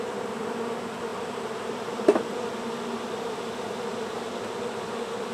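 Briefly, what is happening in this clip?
Many honeybees flying around an open hive, buzzing in a steady drone.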